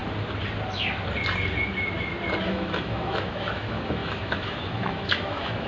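Fingers mixing rice with fish curry on a metal plate: soft wet squishes and light clicks. A brief high chirp-like tone is held for about a second near the start.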